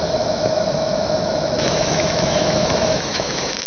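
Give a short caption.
Marten & Howes twin-cylinder model steam engine running on steam, with a steady high hiss of steam.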